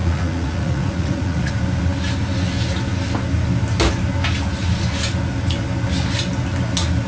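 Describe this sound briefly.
Steady low hum of a commercial kitchen's ventilation running.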